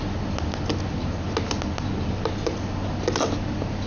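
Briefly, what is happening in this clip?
Irregular light clicks and taps on a hard, smooth floor, sometimes one alone and sometimes a few in quick succession, over a faint steady low hum.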